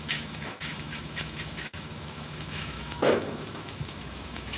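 Spaghetti frying on a hot Blackstone flat-top griddle: a quiet sizzle with scattered crackles and pops, and one sharp tap a little over three seconds in.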